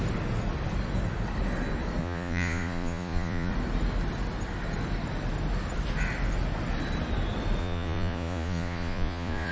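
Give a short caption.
Steady low rumbling outdoor noise.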